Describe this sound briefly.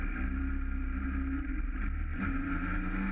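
Onboard engine of a small motor vehicle running steadily under way.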